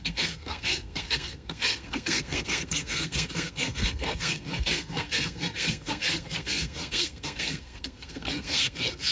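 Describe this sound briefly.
A farrier's rasp runs back and forth over a Shire horse's hoof wall, a steady run of quick scraping strokes.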